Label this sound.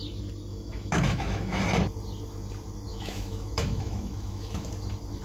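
dishes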